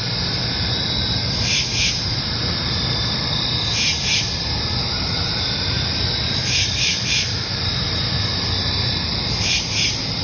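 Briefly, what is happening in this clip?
Night insect chorus: a steady high-pitched trill.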